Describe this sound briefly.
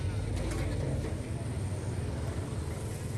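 A large vehicle's engine idling steadily close by, a low, even rumble, with people talking in the background.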